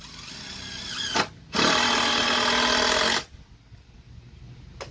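An electric power tool's motor running in two bursts: a short blip about one and a half seconds in, then a steady run of about a second and a half that cuts off suddenly.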